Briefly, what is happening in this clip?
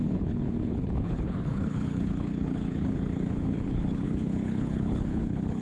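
Racing kart engine running hard at high revs on track.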